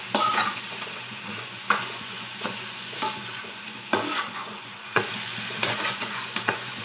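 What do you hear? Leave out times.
Chicken pieces sizzling in soy sauce in a metal pan, a steady sizzle over a low hum.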